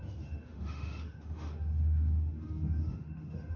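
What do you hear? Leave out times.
Freight train's double-stack container well cars rolling past at a crossing.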